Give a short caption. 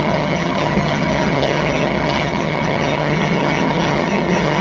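Bicycle riding noise.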